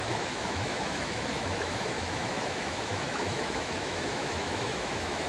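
Steady, even rushing noise of outdoor ambience with no distinct events.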